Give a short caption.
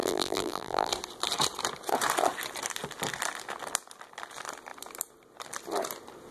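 Clear plastic packets of soft-plastic fishing lures crinkling and rustling as they are picked up and handled, in irregular crackly bursts.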